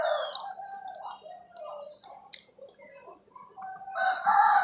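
Chickens clucking, in two spells: one at the start and another about four seconds in, with a few fainter calls between.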